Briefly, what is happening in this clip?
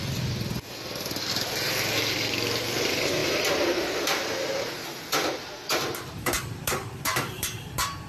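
Hand hammer striking sheet metal.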